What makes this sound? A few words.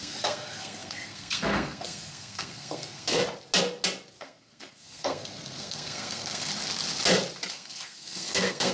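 spatula and wok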